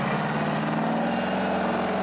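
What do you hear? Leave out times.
Diesel engine of a rat rod with straight upright exhaust stacks, running loud as the car drives up.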